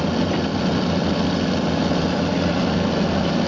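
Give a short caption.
Heavy diesel engines of a Caterpillar D6R crawler dozer and an excavator running hard together while the dozer is bogged down in deep mud. The engine note is steady.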